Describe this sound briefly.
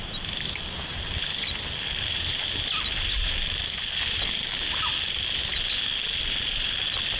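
Steady high-pitched chorus of night insects and frogs.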